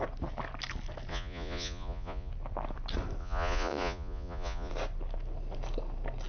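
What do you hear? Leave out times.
Close-miked eating sounds of a man biting and chewing meat off a sauce-coated chicken drumstick: irregular short clicks and crunches of chewing.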